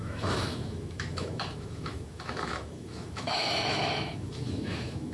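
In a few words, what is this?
breathing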